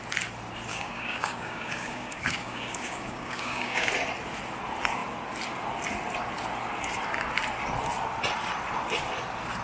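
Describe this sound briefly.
Footsteps walking at an even pace on a paved path, over a steady low hum.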